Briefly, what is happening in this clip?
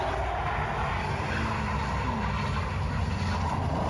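Tyres squealing and skidding on asphalt as an SUV spins donuts under engine power.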